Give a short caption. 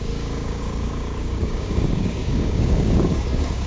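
A 150 cc motorcycle engine running steadily as the bike rides a rough gravel track, heard from the rider's seat.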